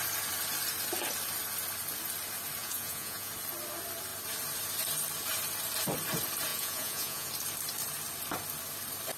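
Grated-potato pancakes sizzling steadily in hot oil in a frying pan as batter is laid in, with a few light clicks a few times along the way.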